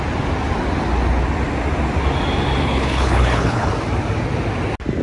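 City street traffic: car engines and tyres rumbling, swelling for a few seconds as a vehicle passes close and then easing off. The sound drops out for an instant twice, shortly after the start and about five seconds in.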